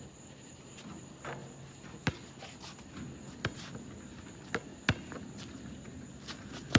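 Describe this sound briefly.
Basketball bouncing on an asphalt court: a few slow dribbles.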